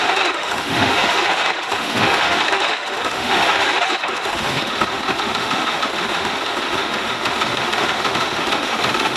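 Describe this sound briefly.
Sonalika 50-RX Supreme tractor's diesel engine running with a fast, even clatter after its head gasket replacement.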